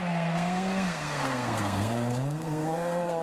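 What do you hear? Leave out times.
Volvo rally cars at speed on a gravel stage, passing one after another. Their engines rev hard, the pitch climbing and dropping again and again, with some tyre squeal.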